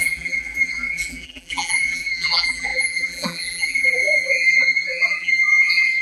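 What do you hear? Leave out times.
LHB passenger coaches rolling slowly past with a steady, high-pitched metallic squeal, typical of disc brakes as the train slows, and a few scattered clicks from the wheels.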